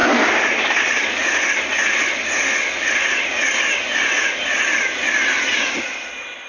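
InterCity 225 express, a Class 91 electric locomotive with Mk4 coaches and a driving van trailer, passing at speed: rushing air and wheel-on-rail noise with a regular beat about twice a second as the bogies go by. A single knock sounds near the end as the driving van trailer passes, then the noise fades away.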